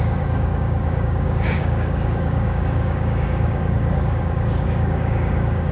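Detroit Diesel 6V71N two-stroke V6 diesel idling steadily, heard inside the bus cabin.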